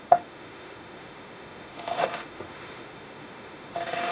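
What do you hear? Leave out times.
Small electric mini food chopper mincing red onion.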